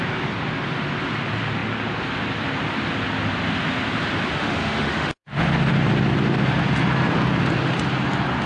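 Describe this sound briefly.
Steady road traffic noise with a low engine hum from vehicles.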